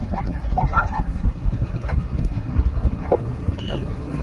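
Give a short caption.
Low rumble of idling engines in stopped city traffic, with scattered voices of people nearby.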